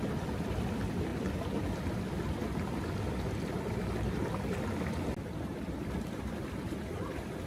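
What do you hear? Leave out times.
Shallow, fast stream rushing over rocks: a steady wash of running water, its tone shifting slightly at two cuts.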